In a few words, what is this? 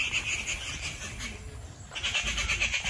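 animal calls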